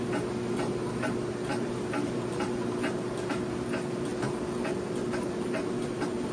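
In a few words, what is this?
ticking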